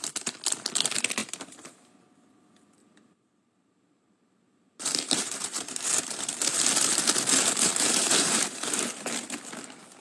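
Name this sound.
packaging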